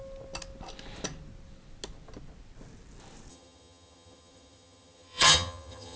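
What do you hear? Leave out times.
Dry-fire click of a Beretta 1301 Competition Pro shotgun's hammer falling as the trigger breaks under a trigger-pull gauge, read at about 5 pounds 5 ounces.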